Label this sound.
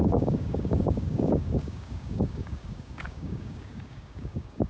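wind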